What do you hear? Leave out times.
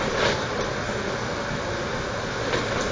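Dennis Trident 12 m double-decker bus running on the road, heard from inside the passenger cabin: a steady engine and road rumble that swells and eases. Short sharp rattles from the bodywork.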